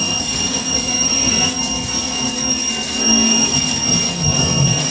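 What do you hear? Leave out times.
Ryobi electric pressure washer running, its water jet hissing onto concrete, with a steady high whine and a low hum alongside.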